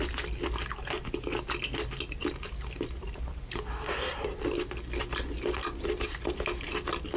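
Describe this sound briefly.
Close-miked eating of a seafood boil in butter sauce: continuous wet squelching, smacking and chewing as gloved hands work the saucy seafood and it is eaten.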